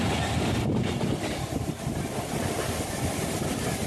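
A lone Direct Rail Services locomotive passes, with a steady low rumble of engine and wheels that is loudest in the first second.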